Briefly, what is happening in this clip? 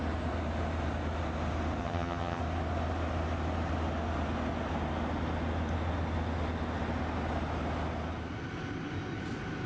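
An emergency vehicle's engine idling close by.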